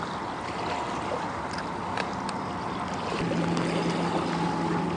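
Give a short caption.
Shoreline ambience: small waves lapping on a sandy beach under an even noise of wind and water.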